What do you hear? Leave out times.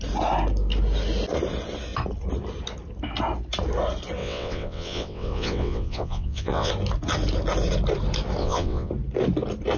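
Close-up eating sounds: chewing and biting with irregular crunches, as two people eat rice, fish and raw red pepper by hand.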